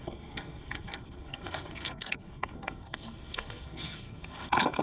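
Irregular small metal clicks and clinks from a socket, with a screwdriver through its end, being turned by hand to unscrew a cracked-loose head bolt on a single-cylinder engine. There is a sharper clack about two seconds in and a short cluster of louder knocks near the end.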